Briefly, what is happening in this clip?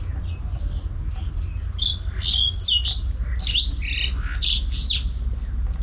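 Small birds chirping.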